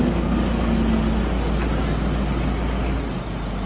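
Steady low rumble of a motor vehicle engine idling, easing slightly a little past three seconds in.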